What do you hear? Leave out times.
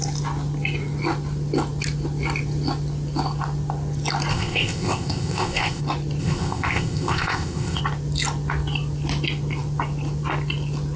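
Chewing and biting of a crispy pastry hazelnut cream-cheese tart.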